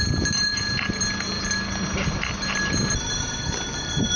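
Bells on a grazing flock of sheep clinking and ringing, several steady high tones overlapping, with a few dull thumps underneath.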